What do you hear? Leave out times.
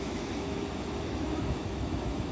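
EF81 electric locomotive standing at the platform with its equipment running: a steady hum over a low rumble.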